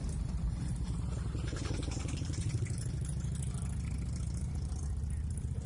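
Touring motorcycle engine running at low speed as it rolls past close by, followed by a car passing at low speed, both a steady low rumble.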